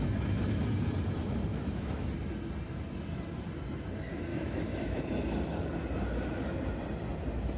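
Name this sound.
freight train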